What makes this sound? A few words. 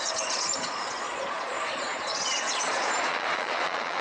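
bird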